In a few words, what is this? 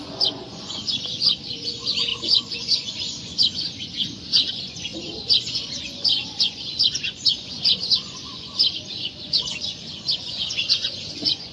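birds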